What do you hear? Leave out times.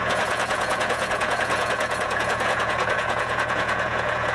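Tractor engine running steadily, driving a home-made branch cutter through its power take-off shaft, with a fast, even ticking from the machine. Stretches of louder, hissing cutting come and go as branches are fed in and chopped into short pieces.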